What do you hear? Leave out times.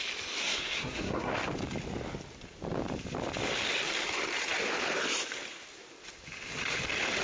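Skis scraping and hissing across snow while turning through moguls, a swell of scraping with each turn, about a dozen in all, mixed with wind noise on the microphone.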